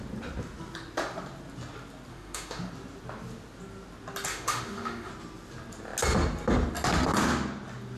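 Metal clicks and clatter of a SIG 550-series rifle being handled and taken apart by hand, as receiver parts and pins knock and slide together. Scattered single clicks, then a louder run of rattling clanks about six to seven and a half seconds in.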